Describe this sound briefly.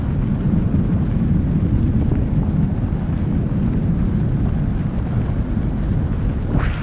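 Wind buffeting a camera microphone during a parachute descent under an open canopy: a steady low rumble.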